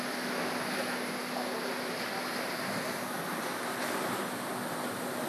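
Tunnel boring machine cutterhead grinding through a concrete station wall as it breaks through, with broken concrete falling: a steady, dense rushing noise with a constant low hum underneath.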